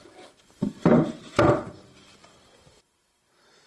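Knocks and thumps from a three-quarter-inch birch plywood box base being handled, with two loud ones about a second in and half a second apart.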